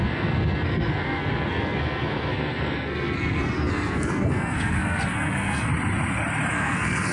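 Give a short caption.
Steady rumbling vehicle and road noise.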